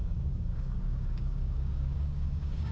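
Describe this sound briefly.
Inside a moving local bus: the engine's steady low drone with road noise.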